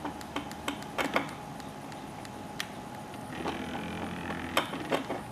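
Homemade RepStrap 3D printer at work: its stepper motors tick irregularly with each short move of the print head, and whine briefly about three and a half seconds in, over a steady hum.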